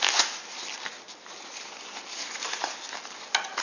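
Crinkling and rustling of a packable daypack's thin, water-resistant fabric as it is squeezed and wrapped into its mesh stow pouch. The loudest rustle comes right at the start, with smaller ones throughout and another sharp crinkle near the end.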